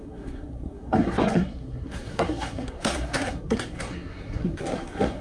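Rigid clear plastic packaging tray being handled and set down on a tabletop: a string of crackles, clicks and knocks, the loudest cluster about a second in.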